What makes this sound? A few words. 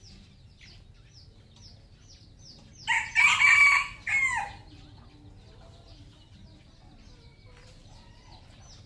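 rooster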